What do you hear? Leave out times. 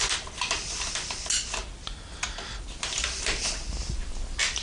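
Power cables and a small PoE power injector being handled and set down on a wooden desk.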